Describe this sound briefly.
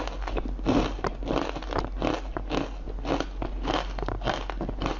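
Crunching and chewing of a crisp edible spoon, a dense run of crackling bites and chews.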